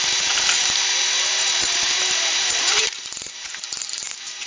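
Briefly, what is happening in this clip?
A small electric motor being taken apart with a cordless drill-driver and hand tools.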